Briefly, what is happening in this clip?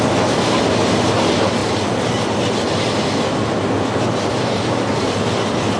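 English Electric 4602 tumble dryer running, its drum turning and fan blowing, with a steady low hum from the motor.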